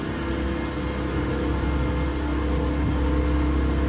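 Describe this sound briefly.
Machinery of a running sulphonation plant.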